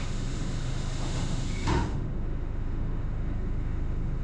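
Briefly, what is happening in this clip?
Inside a pier railway carriage: a faint steady hum.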